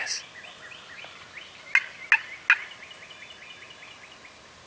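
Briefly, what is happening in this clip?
Turkey calling in hen-style clucks and yelps.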